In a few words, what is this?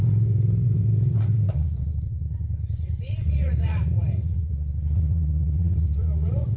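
UTV engine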